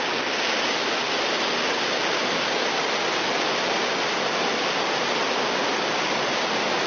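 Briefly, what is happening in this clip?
Small mountain waterfall pouring over rock into a pool: a steady, loud rush of falling water with no let-up.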